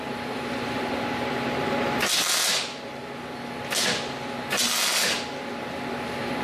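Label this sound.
welder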